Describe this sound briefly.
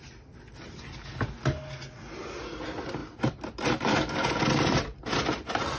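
Packaging being handled and unwrapped: rustling, crinkling and scraping in irregular bursts.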